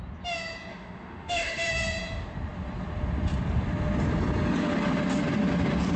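3ES6 three-section electric freight locomotive sounds its horn twice, a short blast then a longer one right after. The rumble of the locomotive and its freight wagons then grows loud as it comes alongside.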